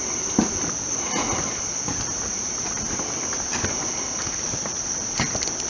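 Steady high-pitched chorus of night insects such as crickets, with a few light footsteps and scuffs now and then.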